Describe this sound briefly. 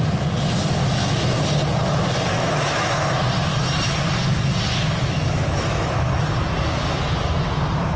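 Boeing 737 Classic's CFM56 turbofan engines at takeoff thrust during the takeoff roll and liftoff: a loud, continuous jet rumble and roar that eases slightly as the aircraft moves away.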